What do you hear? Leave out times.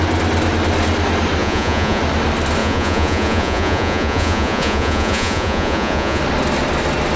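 Inside a Volvo B9TL double-decker bus on the move: its six-cylinder diesel engine drones steadily under road and body noise.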